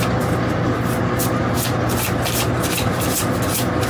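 Small deck of Lenormand cards shuffled by hand: a run of quick, light card flicks, several a second at an uneven pace.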